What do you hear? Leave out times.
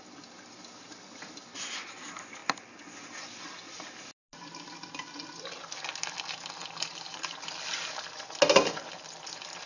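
A wooden spatula stirring and scraping a simmering tomato-sauce stew in a nonstick skillet.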